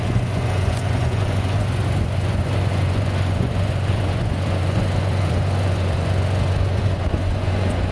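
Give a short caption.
BMW boxer flat-twin motorcycle engine at steady cruising revs, heard from the bike itself as a steady low drone over wind and road noise.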